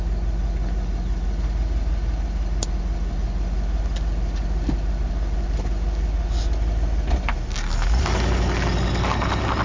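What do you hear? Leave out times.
Car engine idling, heard inside the cabin.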